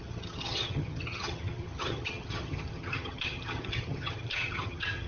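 Chewing a mouthful of deep-fried battered seafood, with irregular crisp crunches from the batter among softer mouth sounds.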